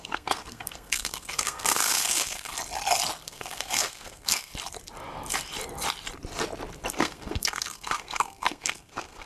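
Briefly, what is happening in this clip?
Close-miked eating sounds: repeated crunchy bites into a breaded fried shrimp.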